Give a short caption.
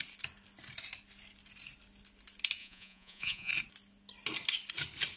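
Clicks, rattles and scraping as a burnt switch-mode power supply circuit board is worked loose from its aluminium mounting plate and handled with a screwdriver, with a steady low hum underneath.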